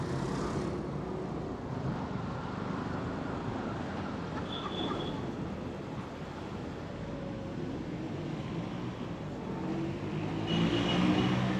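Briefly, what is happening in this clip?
Busy road traffic.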